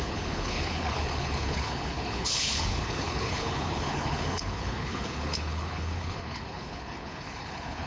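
City street traffic: a steady low rumble of engines and passing cars. About two seconds in comes a short hiss, and later two faint clicks.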